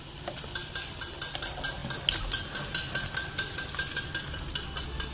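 Metal teaspoon clinking and scraping rapidly against a small ceramic bowl, several light clinks a second, as sauce is spooned out of the bowl onto salmon in a frying pan.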